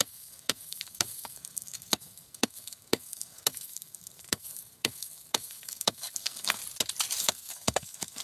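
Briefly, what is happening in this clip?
Fox Native fixed-blade knife chopping into a dry log.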